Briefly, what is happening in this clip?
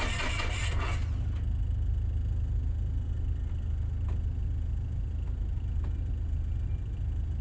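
Beechcraft Musketeer's engine cranking on its starter with an even, rhythmic chug.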